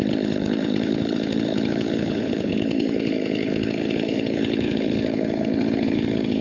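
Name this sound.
chainsaw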